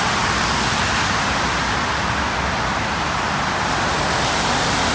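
Steady outdoor street noise: an even hiss over a low rumble, like distant traffic, with no distinct events.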